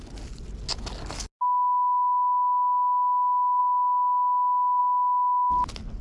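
A steady single-pitch censor bleep, about four seconds long, that starts and stops abruptly and masks a run of swearing. Before and after it, a plastic bag and dry leaf litter rustle and crunch as charcoal is gathered by hand.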